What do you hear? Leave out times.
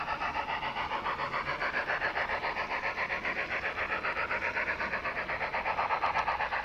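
HO-scale model train running along the track: a steady whirring and rattling of the small motor and wheels on the rails, its pitch drifting slightly with speed.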